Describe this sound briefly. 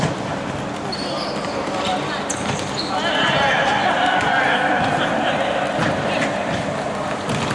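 Futsal game sounds in a sports hall: sharp knocks of the ball being kicked and struck, over unintelligible shouting from the players.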